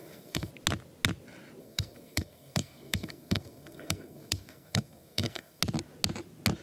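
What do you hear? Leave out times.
A tent peg being pounded into the ground with a rock used as a hammer.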